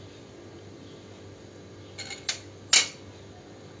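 Stainless steel ladle clinking lightly against steel vessels a few times while gravy is ladled over misal, the sharpest clink about three seconds in.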